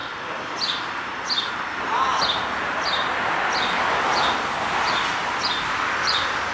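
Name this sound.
traffic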